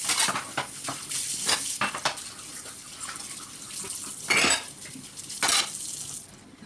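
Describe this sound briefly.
Kitchen work.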